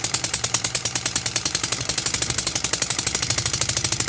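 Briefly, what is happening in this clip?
Homemade 3D-printed single-cylinder four-stroke petrol engine with fuel injection, running fast on a test stand. It gives off a rapid, even train of firing pulses and exhaust clatter.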